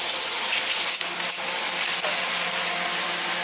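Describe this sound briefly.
Handling noise from the camera being moved: scattered clicks and rustles.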